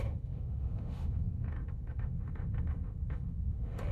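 Felt-tip marker writing a word on a glass lightboard: faint short squeaks and scratches of the tip on the glass, over a low steady hum.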